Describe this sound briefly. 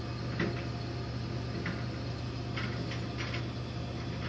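Steady low hum of a flatbed tow truck's engine running while its winch pulls a van up the bed, heard through a closed window, with scattered light knocks.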